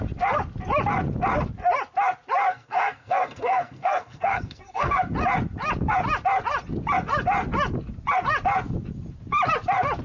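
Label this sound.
dog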